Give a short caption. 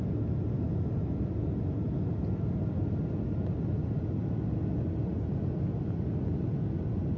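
Steady engine and air noise of a Boeing 777-200ER heard inside the passenger cabin: a constant low rumble with a faint whine above it that drifts slightly in pitch.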